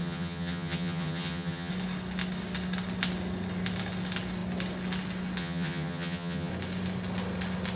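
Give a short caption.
Stick (arc) welding on steel tubing: the electrode's arc crackling and sizzling steadily, with a faint low hum underneath.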